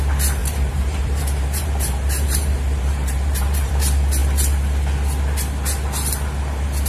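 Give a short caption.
Raw green mango being peeled on the curved iron blade of a boti: repeated short scraping strokes as the blade shaves off strips of skin, over a steady low hum.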